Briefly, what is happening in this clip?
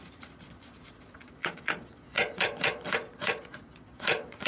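Kitchen knife chopping an onion on a bamboo cutting board.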